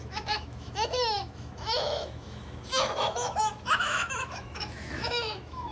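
Baby laughing in repeated bursts, about one round of laughter each second.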